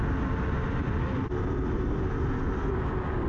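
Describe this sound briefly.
Wind buffeting the microphone of a moving electric scooter, over a steady electric motor hum whose pitch drifts slowly up and down with speed.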